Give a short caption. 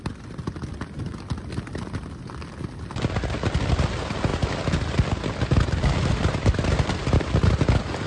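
Hailstorm: a dense, continuous rattle of hailstones hitting the forest ground and tents.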